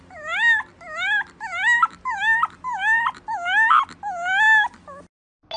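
A white fluffy puppy gives a run of short, high whimpering howls, about two a second, each call bending down and then up in pitch. They stop about four and a half seconds in, and a few ringing bell-like chime tones follow near the end.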